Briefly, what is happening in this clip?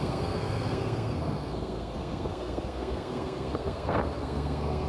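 A 2008 New Flyer transit bus's engine running steadily as the bus drives along, heard from inside the passenger cabin.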